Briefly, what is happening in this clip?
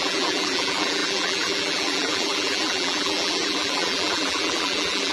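Steady whooshing hiss of a motor-driven air blower running without a break.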